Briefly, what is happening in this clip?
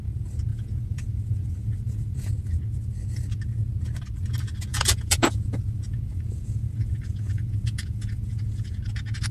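Scattered light metal clicks, clinks and knocks as a small electric motor is taken apart by hand.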